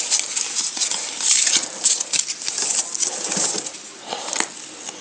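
Pokémon trading cards being flicked through by hand, one slid over another: a string of short papery scrapes and clicks that thins out after about four seconds.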